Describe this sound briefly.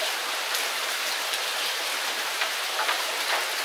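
Steady rain falling on forest leaves and ground: an even hiss with occasional sharper ticks.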